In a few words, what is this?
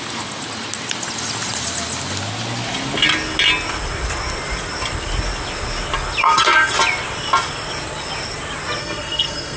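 insect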